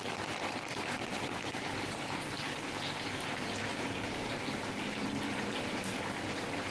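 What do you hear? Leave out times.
Hot oil crackling steadily in a frying pan on a gas burner.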